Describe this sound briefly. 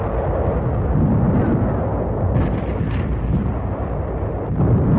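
Battle sounds of Marines' combat on Iwo Jima: a continuous rumble of explosions and shellfire with a few sharp cracks of gunfire.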